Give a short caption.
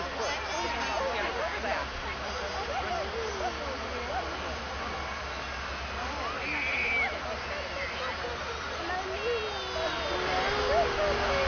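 Crowd of spectators chattering while a Canadian Pacific Holiday Train diesel locomotive pulls in.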